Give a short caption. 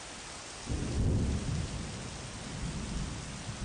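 Heavy rain hissing steadily, broken by thunder.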